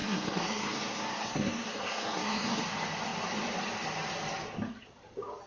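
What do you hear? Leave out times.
Bathroom sink tap running with water splashing as a face is rinsed with cold water.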